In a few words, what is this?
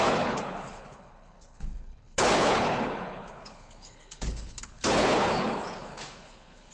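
rifle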